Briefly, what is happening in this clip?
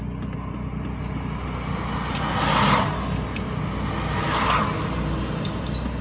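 A car engine and road noise drone steadily, heard from inside the car.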